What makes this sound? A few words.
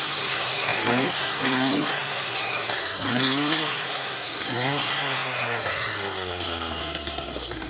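brushcutter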